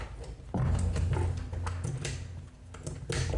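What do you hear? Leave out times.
Handling noise.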